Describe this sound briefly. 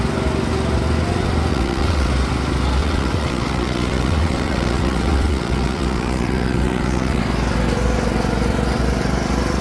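Motor-driven sugarcane juice press running steadily, its ridged steel rollers crushing sugarcane stalks.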